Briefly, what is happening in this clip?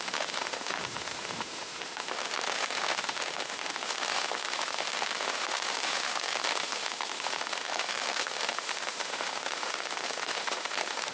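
Steady rain falling on forest foliage, a dense hiss flecked with the patter of single drops.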